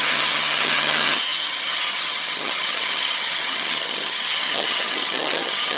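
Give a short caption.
John Deere S690 combine harvester running at work in canola: a steady engine hum under the whir and hiss of its threshing and chaff-spreading machinery.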